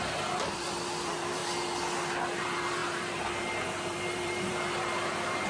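Hoover Aqua Jet S4514 tub vacuum cleaner running steadily, its 1200-watt motor giving a constant rushing hum with a faint whine. A single sharp click comes about half a second in.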